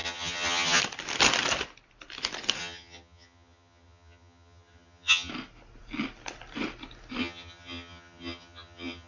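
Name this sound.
potato chips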